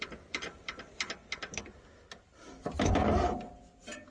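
MX-210V mini lathe running with a rapid, even ticking of about five ticks a second. About three seconds in comes a loud clatter, then a tone that dies away as the spindle is stopped and coasts down.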